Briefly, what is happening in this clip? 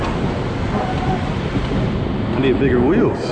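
Continuous road and wind noise from a camera moving along a rough city street, with scattered knocks and rattles from bumps in the pavement.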